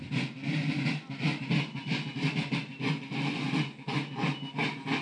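Drum-and-fife band of a folk marching company playing: a steady drum beat of about four strokes a second with high fife notes above it.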